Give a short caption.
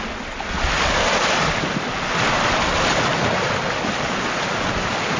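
Wind and sea water rushing past a small sailboat under way, a steady hiss that swells louder a few times as waves wash along the hull, with wind buffeting the microphone.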